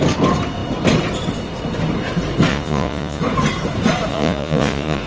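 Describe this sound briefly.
Hiroshima Electric Railway streetcar running past, its wheels clacking over the track.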